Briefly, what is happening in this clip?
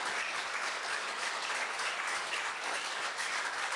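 Audience applauding steadily.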